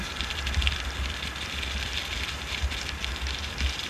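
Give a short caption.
Bicycle tyres rolling on a road.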